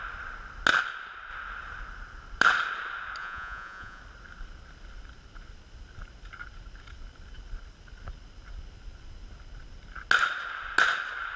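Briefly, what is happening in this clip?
Gunfire on a multigun match stage.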